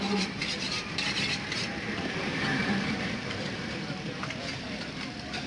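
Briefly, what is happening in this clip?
Butcher's knife slicing and scraping through raw beef on a wooden chopping log.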